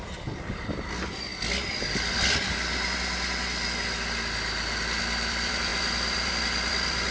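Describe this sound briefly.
Army truck engine running at a steady, low speed while the truck drives slowly, an even hum.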